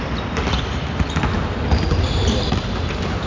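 Several basketballs bouncing on a gym floor at once as children dribble, an irregular, overlapping patter of thuds.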